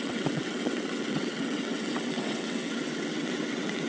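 Steady hum and spray of a pond's aerating fountain. A few faint clicks in the first couple of seconds come from a small crappie jig being worked out of a bass's lip.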